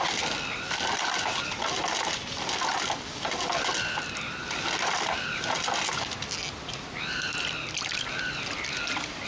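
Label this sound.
lathe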